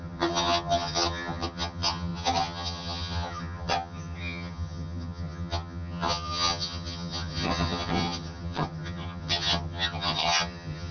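Irregular clicks and light knocks, some in quick runs, from baking flatbread on a domed iron griddle (saj) over a wood fire: the bread and a stick handled against the hot iron, with the fire crackling.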